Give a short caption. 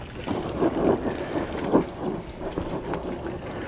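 Fabric outboard-engine cover rustling and rubbing as it is pulled and tugged down over the motor, with a few sharp knocks from handling.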